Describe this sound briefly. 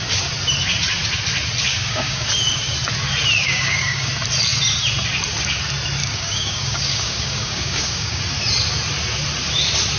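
Many short bird chirps and calls, some falling in pitch, scattered over a steady low rumble.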